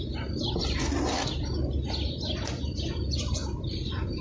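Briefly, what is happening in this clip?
Stone blocks clicking, knocking and scraping against each other as they are picked up and laid on a dry stone wall, in scattered short hits over a low steady hum.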